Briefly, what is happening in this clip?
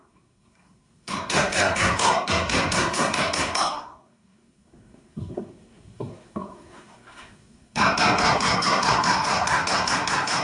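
Shop-made high-speed-steel wood chisel paring the corner of a wooden block.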